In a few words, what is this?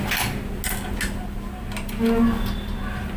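sewing machine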